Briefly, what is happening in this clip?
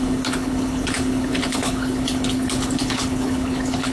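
Typing on a computer keyboard: irregular key clicks, a few keys at a time with short pauses, over a steady low hum.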